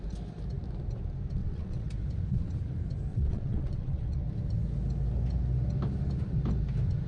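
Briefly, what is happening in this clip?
A car's engine and road noise heard from inside the cabin as it pulls out of a junction and drives off.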